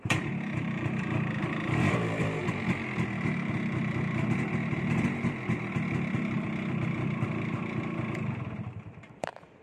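Yamaha RX135's two-stroke single-cylinder engine kick-started, catching at once and running steadily, with a brief rev about two seconds in. Near the end it dies away as the newly fitted kill switch cuts the ignition, followed by two sharp clicks.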